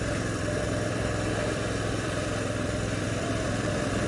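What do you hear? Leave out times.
Small gasoline engine on a homemade bandsaw mill running steadily, driving the band blade as the sawhead travels along a log.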